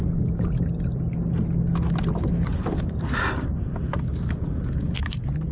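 Sharp clicks and knocks of pliers and tackle against the plastic kayak while a hook is worked out of a mahi-mahi's mouth, over a steady low rumble. A short hiss comes about three and a half seconds in.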